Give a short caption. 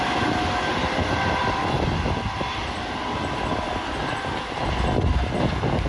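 Double-deck electric passenger train running away down the line, its rumble and a faint steady whine fading into the distance.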